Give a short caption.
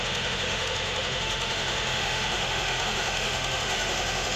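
Skid steer loader's engine running steadily while the machine lifts and sets a farm implement onto a trailer.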